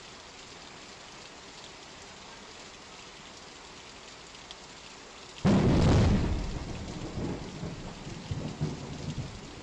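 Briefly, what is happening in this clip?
Heavy rain drumming on corrugated metal roofs and sheets, with runoff pouring off a roof edge onto the ground.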